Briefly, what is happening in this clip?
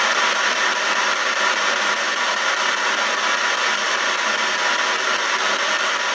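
P-SB7 spirit box sweeping radio stations in reverse sweep, played through stereo speakers: a steady hiss of radio static at an even level, with two brief faint clicks.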